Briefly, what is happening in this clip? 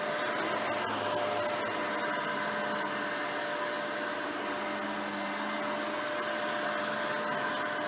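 Hoover Elite 350 upright vacuum, with a 5-amp motor and a seven-blade fan, running steadily on carpet: a constant motor-and-fan whine.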